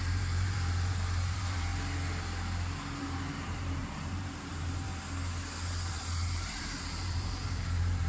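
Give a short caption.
Iarnród Éireann 29000 Class diesel multiple unit.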